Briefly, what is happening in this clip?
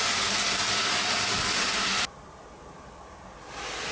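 N gauge model trains running on the layout: a steady rolling hiss of wheels and motors on the track.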